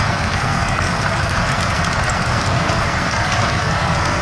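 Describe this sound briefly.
Heavy rain falling steadily on wet ground and a metal wire-mesh grate: a dense, even hiss sprinkled with countless small drop ticks.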